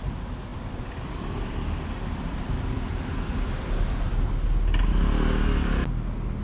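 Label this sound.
car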